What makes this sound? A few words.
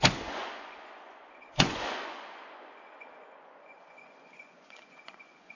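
shotgun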